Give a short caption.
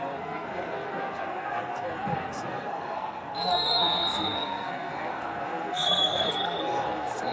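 Busy wrestling tournament hall: echoing crowd chatter and voices.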